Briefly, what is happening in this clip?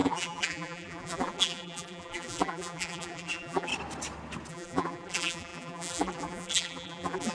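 Tennis rally on an indoor hard court: the ball is struck by rackets and bounces on the court, giving sharp clicks at an uneven pace, with the short squeaks of sneakers on the court.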